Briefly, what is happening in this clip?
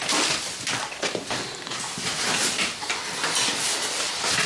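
Scattered light knocks, clicks and rustles of objects being handled and people moving.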